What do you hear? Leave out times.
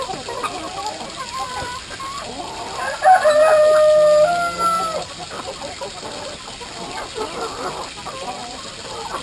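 Brahma chickens clucking steadily.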